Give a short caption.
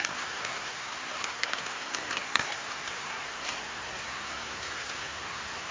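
Heavy rain falling steadily on a tarp and gravel, an even hiss.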